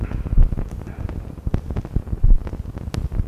Anyksciai, Lithuania, in the crack of ice
contact microphones placed in the crack of ice on a bank of river